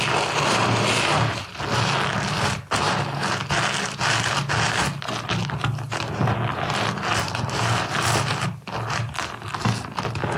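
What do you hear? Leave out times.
Wet, soap-soaked sponge and mushy white soap squishing as hands squeeze and knead them in thick lather, an unbroken run of small crackles and squelches.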